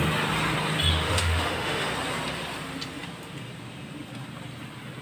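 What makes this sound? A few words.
vehicle engine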